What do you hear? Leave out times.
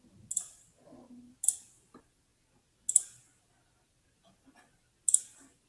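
Computer mouse clicking.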